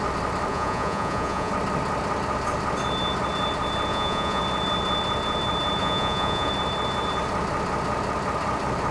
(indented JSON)
{
  "title": "Benevento, Italy - train announcement",
  "date": "2012-07-20 15:45:00",
  "description": "The recording was made on the train between Benevento and Avelino, a rail line that was shut down in October 2012.",
  "latitude": "41.14",
  "longitude": "14.78",
  "timezone": "Europe/Rome"
}